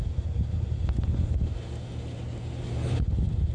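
Wind buffeting the microphone: a low, uneven rumble with a few small knocks, easing off a little midway and picking up again near the end.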